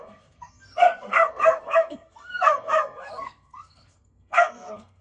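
A dog barking at a squirrel it can't reach: one bark, then a quick run of about four high-pitched barks, a few more after a short pause, and a last one near the end.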